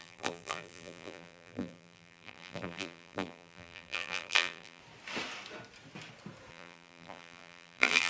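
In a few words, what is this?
pouring water, hearth tools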